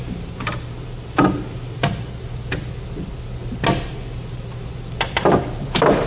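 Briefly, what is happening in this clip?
Soft, widely spaced taps inside an open grand piano, with a thin stick striking the strings.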